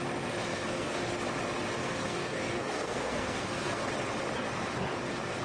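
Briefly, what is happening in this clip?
Electric soybean grinder running steadily while soaked soybeans and water are fed through it, grinding them into soy milk slurry for tofu. A steady tone sits over an even rushing noise, and the sound shifts abruptly a few times.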